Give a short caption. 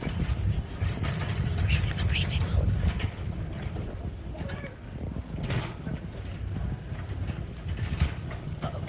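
Handling noise from a hand-held phone carried while walking: clothing rubbing and brushing against the microphone.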